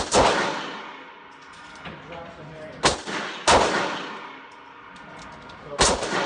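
Handgun firing Federal aluminum-cased ammunition: five sharp shots, a quick pair near the start, another pair about two and a half seconds in and a single shot near the end. Each shot is followed by a ringing echo that dies away over about a second.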